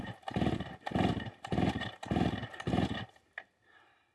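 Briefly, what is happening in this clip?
Vintage Stihl 045 AV two-stroke chainsaw being pull-started: about seven quick pulls of the recoil starter in a row, each turning the engine over briefly, without the engine catching.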